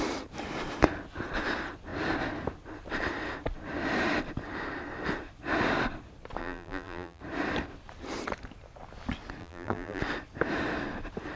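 A person breathing close to the microphone inside a motorcycle helmet, in irregular noisy breaths, while walking down a rocky path, with footsteps crunching loose stones and a few sharp clicks.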